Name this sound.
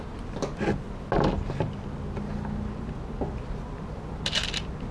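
cordless drill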